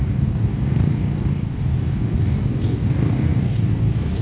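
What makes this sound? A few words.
vehicle engine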